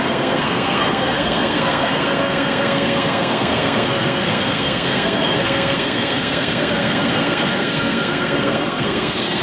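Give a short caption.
Ex-JR East Series 205 electric commuter train at the platform: steady train rumble with thin, slowly wavering metallic tones.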